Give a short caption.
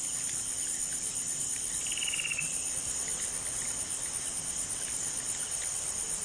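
Insects chirping in a steady, high-pitched pulsing trill.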